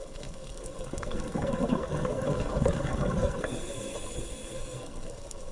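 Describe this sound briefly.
Scuba diver breathing underwater through a regulator.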